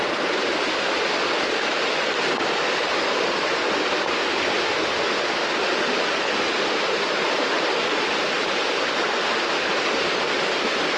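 Steady rush of flowing creek water, with a couple of faint clicks about two and a half and four seconds in.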